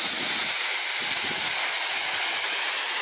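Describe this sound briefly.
Steady rushing hiss of a heavy column of falling water pouring down onto rocks.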